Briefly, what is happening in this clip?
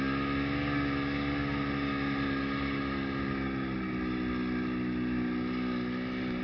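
Yamaha snowmobile engine running at a steady pitch as the sled rides through deep powder.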